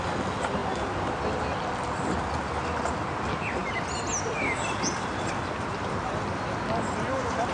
Nürtingen, Deutschland - rowing strokes
The local rowing club (RCN) is located on the other side of the river 'Neckar'.
Equipment: Sony PCM-D50